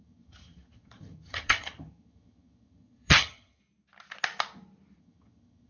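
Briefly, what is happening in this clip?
Plastic toy revolver snapping sharply as its trigger and hammer are worked, about five loud clicks spread out, with plastic clacking and rattling of handling between them.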